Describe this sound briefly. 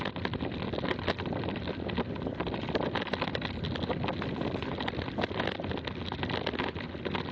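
Mountain bike riding over a rough dirt woodland trail, heard through a bike-mounted action camera: a steady rumble of tyres on the ground with a dense run of rattles and knocks from the bike, and wind buffeting the microphone.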